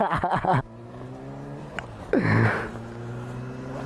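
Cruiser motorcycle engine running steadily under way, its pitch slowly rising as it picks up speed. A pulsing burst of a voice comes in the first second, and a shorter one about two and a half seconds in.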